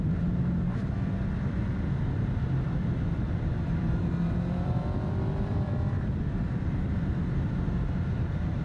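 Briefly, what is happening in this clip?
A 2019 Honda CB650R's inline-four engine running through an Akrapovic titanium Racing Line exhaust, heard from the bike over wind rush.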